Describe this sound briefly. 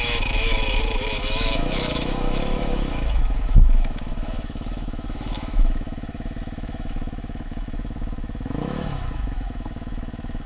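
SWM RS300 dirt bike's single-cylinder engine revving up and down as it is ridden over a rough gravel trail.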